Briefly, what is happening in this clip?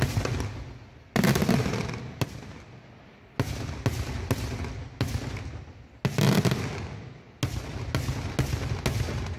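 Daylight fireworks display: aerial shells bursting in rapid volleys of sharp bangs.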